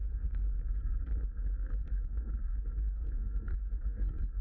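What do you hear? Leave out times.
Mountain bike ridden along a rough dirt singletrack, heard through an action camera's microphone: a loud, steady rumble of wind buffeting and the bike shaking over the ground, with many small rattles and ticks throughout, and tall grass brushing past.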